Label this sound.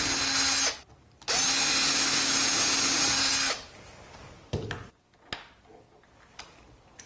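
power tools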